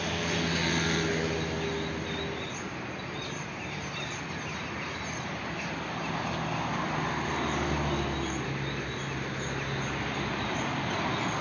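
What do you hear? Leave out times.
Motor vehicle traffic running steadily.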